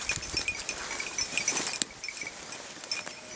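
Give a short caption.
Hare hound working the scent on a hillside, its collar bell jingling steadily as it moves.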